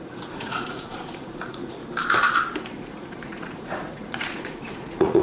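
Light clicking and handling noises of small objects, with a short soft noise about two and a half seconds in and a sharp knock a little after five seconds, as of something set down on a hard surface.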